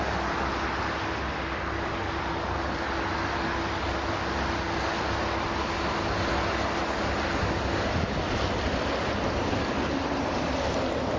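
Mobile truck crane's diesel engine running steadily under a rushing noise, with a steady hum that drops out about eight seconds in.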